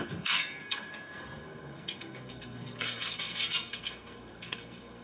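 Metal clicks and clinks as a satellite dish's LNB arm and bracket are handled and their nuts and bolts fitted: two sharp clicks near the start, the second leaving a thin metallic ring that fades over about a second and a half, then a cluster of light rattles about three to four seconds in.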